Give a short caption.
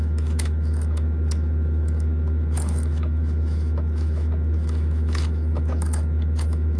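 Steady low hum with scattered light metallic clicks as a sewing machine's rotary hook turns slowly under the needle plate, catching the upper thread and carrying it in a loop around the bobbin case.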